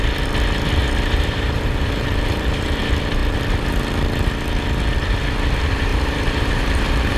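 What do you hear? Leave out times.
Twin-cylinder cruiser motorcycle engine running at road speed, heard from the handlebars with a heavy low rumble of wind and road noise.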